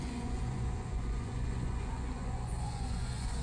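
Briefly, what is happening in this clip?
Caterpillar 320 hydraulic excavator's diesel engine running steadily under load as it dumps soil into a dump truck and swings back to dig.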